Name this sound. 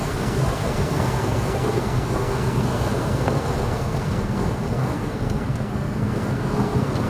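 car engine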